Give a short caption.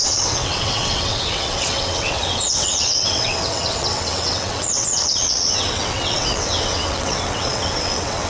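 Field recording of wild songbirds.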